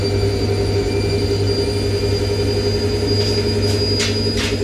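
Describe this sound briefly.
Front-loading washing machine running with its drum turning: a steady hum under a high whine that rises slowly.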